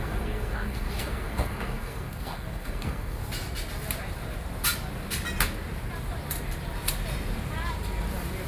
Jǐngměi St, Wenshan District - Traditional markets